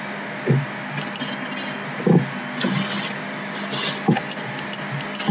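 Low steady hum with a few short knocks and clicks: about four soft thumps spread a second or more apart, with sharper ticks among them.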